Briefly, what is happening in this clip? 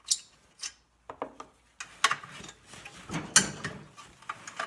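Socket ratchet loosening the half-inch bolts on top of a 10 HP Tecumseh engine's cover, its pawl clicking in quick runs.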